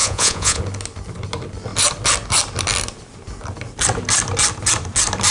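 Socket ratchet clicking as it is swung back and forth to back out the cap bolts on a nail gun, in three runs of quick clicks, about four or five a second, with short pauses between them.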